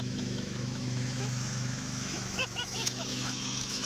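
An engine idling steadily, with a sharp click about three seconds in.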